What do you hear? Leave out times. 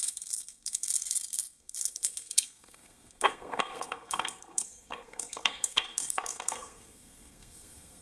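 Marbles rolling and clattering through a wooden marble run, with dense, fast clicks as they knock against each other and the wooden track and drop into a plastic tray.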